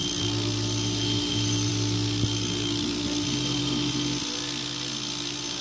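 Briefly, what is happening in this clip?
Delta bench grinder running with a wire wheel, a steady motor whine with the scratchy brushing of a steel head bolt's threads held against the wheel. The wheel is cleaning rust and junk out of the threads so the bolt will torque properly.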